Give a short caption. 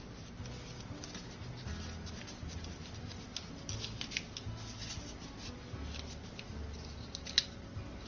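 Small brass pump parts and a plastic piece handled and fitted together by hand, giving scattered light clicks and rubbing.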